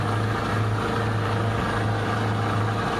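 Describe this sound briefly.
A passenger boat's engine droning steadily at cruising speed, a constant low hum under an even rushing noise of wind and churning wake on the open deck.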